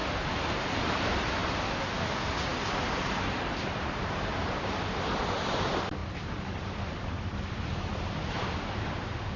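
Small waves breaking and washing up a sandy shore, with wind buffeting the microphone as a low rumble. The sound shifts abruptly about six seconds in.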